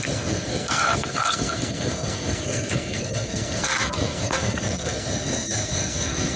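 Camp stove burning steadily under a pot of hot water, with a few short knocks and scrapes as a plastic cup scoops snow and drops it into the steel pot, clustered about half a second in and again around three and a half seconds in.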